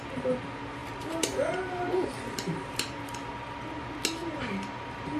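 Chopsticks clicking against a plate and the crisp lattice skirt of pan-fried gyoza as a dumpling is lifted: a handful of sharp, separate ticks over a faint steady hum. The hum cuts off suddenly near the end.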